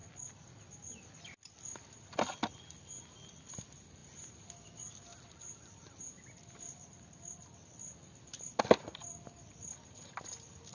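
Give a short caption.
Crickets chirping in a steady, evenly pulsing high trill. Scattered sharp knocks and rustles sound over it.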